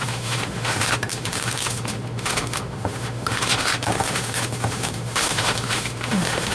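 Paper and cellophane packaging rustling and crinkling in irregular handfuls as craft papers and plastic-sleeved packs are handled and pulled from a box.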